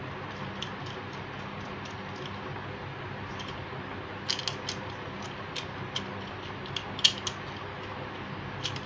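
Sharp small clicks and taps of fingers handling a plastic modular switchboard plate and its small brass terminal screws. They are scattered mostly through the second half, the loudest a little before seven seconds in, over a steady low hiss.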